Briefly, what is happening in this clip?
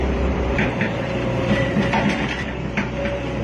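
Excavator's diesel engine running steadily with a low hum and a held tone above it, heard from the operator's cab.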